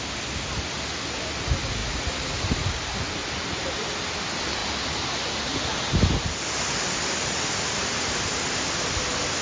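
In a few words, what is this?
waterfall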